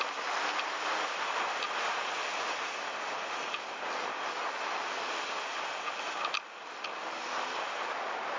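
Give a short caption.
Dirt bike engine running under way over rough ground.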